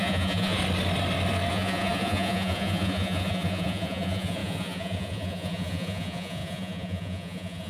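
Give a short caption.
Kubota rice combine harvester running steadily while it harvests, its engine a constant low hum.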